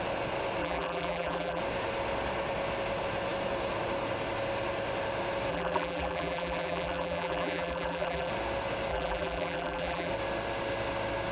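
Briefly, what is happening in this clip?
Turbo Otter floatplane's turboprop engine and propeller running, a steady whine over a rushing drone as the plane comes down onto the lake and runs on the water.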